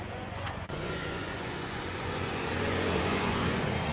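A motor vehicle engine running with a steady low hum that grows louder in the second half.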